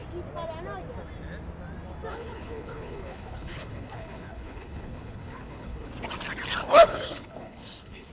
Guggenheim Museum front stairs.
people arguing, discussing dogs too ... and also people walking or running.
Recorded ZOOM H4N 25-01-2010 18:45
España, European Union, 26 January 2010, 23:48